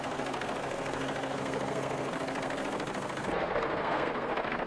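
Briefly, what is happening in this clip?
Helicopter running overhead, a steady rotor and engine drone.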